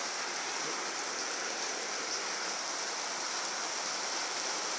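Steady rain falling, heard as an even hiss.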